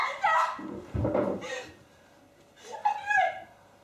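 Anguished vocal cries from a stage actor, with a heavy thud about a second in and another cry about three seconds in.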